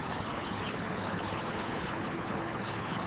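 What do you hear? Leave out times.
A flock of birds chattering, many short high calls overlapping without pause, over a steady low rumble.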